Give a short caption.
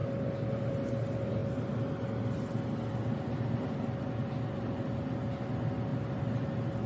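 A steady machine drone with a constant hum, unchanging in pitch and level.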